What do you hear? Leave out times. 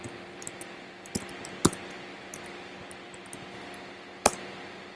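Typing on a computer keyboard: irregular keystroke clicks in quick runs.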